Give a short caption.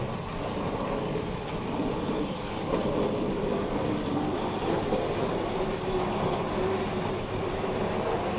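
Tri-ang Hornby model freight train, two motorised power units hauling a long rake of bogie wagons, running past on the track. The motors whirr and the wheels rattle over the rails in a steady, unbroken noise.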